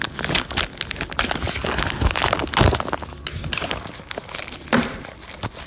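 Handling noises of a steel impact socket and its packaging: crinkling and clicking, with one sharp thunk about two and a half seconds in and a smaller knock about two seconds later.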